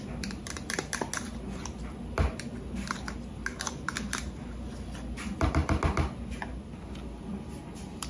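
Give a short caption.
Spoon tapping and scraping mayonnaise out of a plastic measuring cup over a plastic mixing bowl.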